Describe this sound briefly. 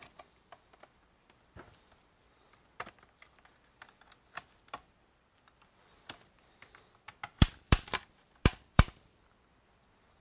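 A laptop being handled and turned over on a workbench mat: scattered light taps and clicks of the casing.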